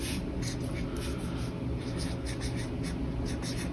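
Dry-erase marker writing on a whiteboard: a faint run of short marker strokes as a word is written out letter by letter.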